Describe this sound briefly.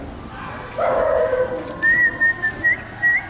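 Whistling.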